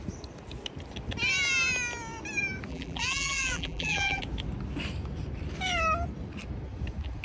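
Stray cats meowing: a long meow about one and a half seconds in, another around three seconds, then two short ones near four and six seconds.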